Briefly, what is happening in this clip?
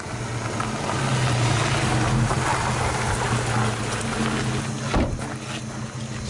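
A car engine runs with a steady low hum under wind-like noise, fading in from silence.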